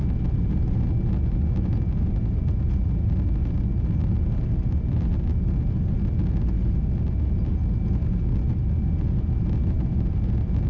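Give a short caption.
Cabin sound of a Boeing 777-300 on its take-off roll: a loud, steady rumble from its Rolls-Royce Trent 800 engines at take-off thrust and from the wheels on the runway, with a faint steady high whine.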